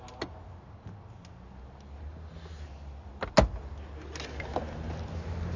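Belongings being gathered and handled inside a car: faint rustling and a few small clicks, then one sharp click or knock a little after halfway, all over a low steady hum.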